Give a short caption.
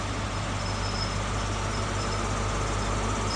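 Class 43 HST power car's diesel engine idling with a steady low hum.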